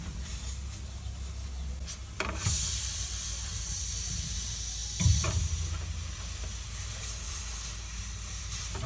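Refrigerant gas hissing out of the cut copper line of a refrigerator compressor, starting about two and a half seconds in and then easing off, with a few clicks and a knock from pliers crimping the tube shut.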